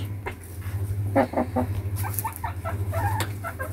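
Several faint, short bird calls in quick succession over a low, steady hum.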